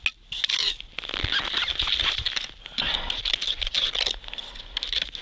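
Boots crunching and crackling on frost-crusted river ice, a dense run of crisp steps after a brief lull at the start.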